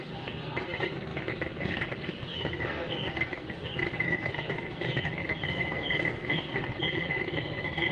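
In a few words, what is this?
bird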